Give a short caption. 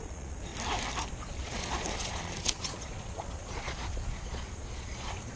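A small bass splashing at the surface several times as it is reeled in on a fishing line, over a steady wind rumble on the microphone.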